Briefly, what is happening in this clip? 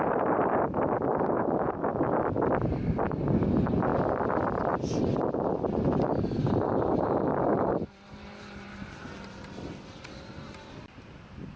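Wind buffeting the microphone: a loud, rough rumble that gusts up and down.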